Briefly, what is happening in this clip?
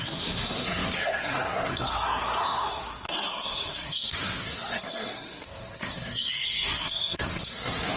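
Live basketball game sound: a ball dribbling and bouncing on a gym's hardwood floor, with many short sharp knocks, mixed with players' indistinct voices and calls.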